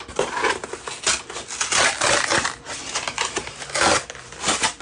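A cardboard box being torn apart by hand: several separate ripping noises in a row as its sides are pulled off.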